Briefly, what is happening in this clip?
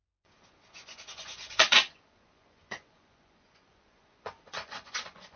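A wooden drawer sliding in its opening.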